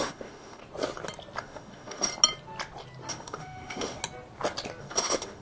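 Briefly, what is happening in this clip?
A long, wet slurp of thick spicy rice noodles being sucked up from the bowl.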